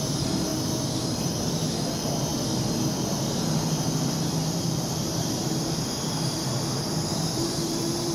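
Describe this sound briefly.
Laos–China Railway electric multiple-unit passenger train rolling into the station alongside the platform. It makes a steady rolling noise of wheels on rail, with a faint low hum.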